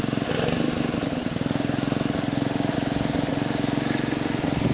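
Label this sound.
spray can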